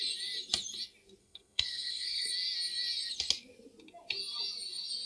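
Electric precision screwdriver driving the screws of a laptop CPU heatsink: three runs of a high motor whine, each a second or two long, with sharp clicks between them.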